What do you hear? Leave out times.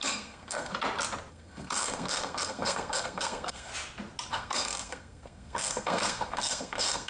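Socket ratchet clicking as the 10 mm bolts on a radiator fan shroud are backed out, in several quick runs of clicks with short pauses between.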